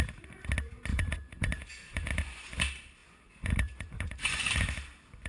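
Footsteps thudding on a hard floor every half second or so, with sharp clicks and clatter of gear on a moving player, some clicks in quick clusters.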